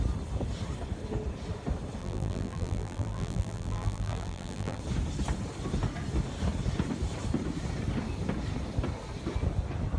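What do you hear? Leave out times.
Passenger carriages of a steam train running along the track: a steady rumble and hiss with the wheels clicking over rail joints.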